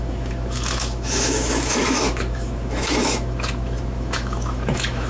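Jjamppong noodles being slurped and chewed: two or three hissy sucking slurps, each a second or less, with quiet chewing and small clicks between.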